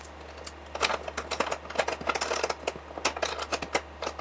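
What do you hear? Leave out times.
Ratcheting wrench clicking in quick runs as the adjusting nuts on a power frunk latch module are tightened and loosened, with clinks of metal hand tools between the runs.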